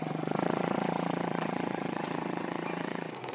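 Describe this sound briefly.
Small motorcycle engine of a motorized tricycle taxi passing close by and pulling away.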